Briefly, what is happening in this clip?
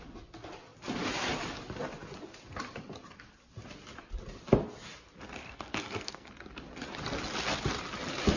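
Unpacking a cardboard box: plastic bags and paper packing rustling and crinkling as parts are pulled about.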